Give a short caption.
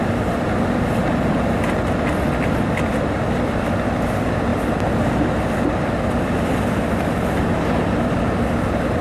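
Steady running noise heard inside a Mercedes-Benz O-500RSDD double-decker coach cruising on the highway: tyre and road noise mixed with the engine's hum. A few short clicks or rattles cut through.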